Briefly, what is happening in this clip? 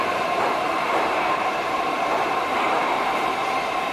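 Metro train of 81-723.1 cars pulling in along the platform and braking, with wheels knocking over rail joints. A whine from the traction drive runs under the wheel noise and slides down in pitch as the train slows. The whole sound fades as the train comes to a stop.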